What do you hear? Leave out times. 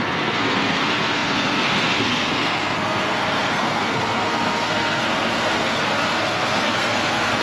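John Deere 9770 STS combine harvesting corn, passing close by: a steady mechanical drone with a busy rattle while it is nearest. Its engine pitch drops past the three-quarter mark as it goes by, and it is a little quieter as it pulls away.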